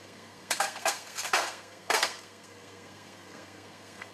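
Hand tools and metal parts clinking and scraping while a speedometer driven gear is worked loose from a transmission housing. There is a quick cluster of clatters about a second in and one more just after two seconds, over a steady low hum.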